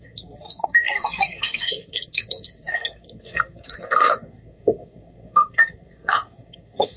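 Milk poured from a carton into a ceramic mug: soft, irregular glugs and splashes with light taps, a little louder about three and a half seconds in. A louder rustle starts near the end.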